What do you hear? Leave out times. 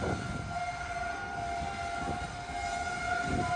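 Loaded gravel train of covered hopper cars rolling past: a low rumble with a few wheel thuds, under steady high-pitched tones that waver a little.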